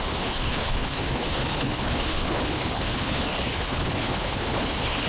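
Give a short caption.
An insect trilling steadily at a high pitch in a fast, even pulse.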